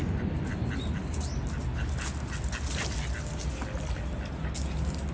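Eastern spot-billed ducks quacking over a steady low rumble.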